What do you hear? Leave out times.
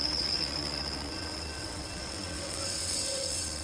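Metrolink bilevel passenger coaches rolling past at low speed with a heavy low rumble, as the train brakes to a stop.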